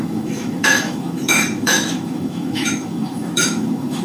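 Metal fork and spoon clinking against a ceramic plate while eating, a handful of short light clinks spaced irregularly, over a steady low background hum.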